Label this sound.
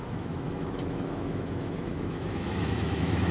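car engine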